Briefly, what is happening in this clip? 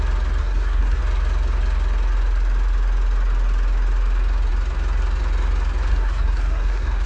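Renault 70-34 tractor's Perkins diesel engine idling steadily on its first run after a clutch replacement.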